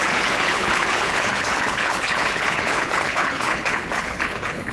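Audience applauding, the dense clapping thinning into separate claps in the second half and dying away near the end.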